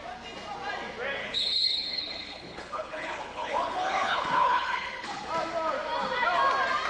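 A referee's whistle blows once for about a second, a little over a second in. Around it, wheelchair tyres squeak on the gym floor, the ball bounces and voices carry through the hall.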